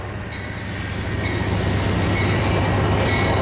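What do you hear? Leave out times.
Amtrak passenger train approaching and passing.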